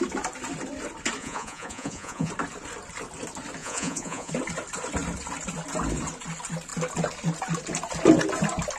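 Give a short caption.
Water pouring from a plastic jerrycan into a metal pot, splashing steadily.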